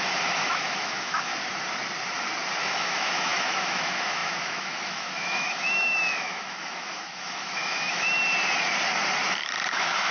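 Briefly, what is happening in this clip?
Rock ptarmigan croaking calls: short rough bursts scattered through.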